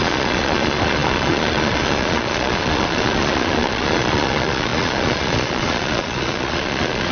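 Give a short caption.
A freight train of open wagons hauled by an electric locomotive rolling past on the rails.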